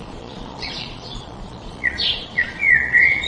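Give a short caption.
Several songbirds chirping and singing in quick, overlapping short notes and trills.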